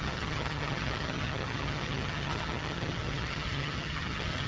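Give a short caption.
Piaggio MP3 500 maxi scooter riding on a dirt road, heard from low at the front wheels.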